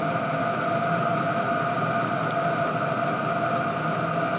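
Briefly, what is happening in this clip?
Two portable all-in-one diesel air heaters running at full power: a steady mechanical hum of their combustion and blower fans with a constant whine over it.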